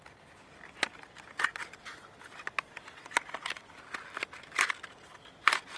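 Small cardboard box being opened by hand: the card crinkling and tearing in quick, irregular crackles and snaps that start about a second in.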